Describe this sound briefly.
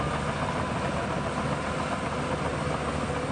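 Shantui DH17C2 crawler bulldozer working: its diesel engine running steadily under load, with the clatter and squeal of the steel tracks as it pushes dirt. The engine's pitch shifts a few times.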